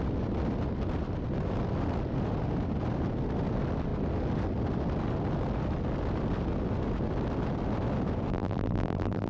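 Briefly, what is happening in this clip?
Steady low rumble of wind buffeting and road noise on a camera riding on a vehicle at highway speed, alongside a semi-truck.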